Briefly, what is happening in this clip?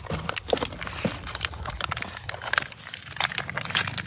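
A packet crinkling and crackling irregularly as it is handled.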